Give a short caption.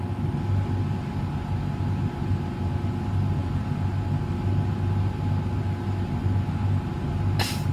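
Dumpling-making machine running with a steady mechanical hum that holds several constant tones.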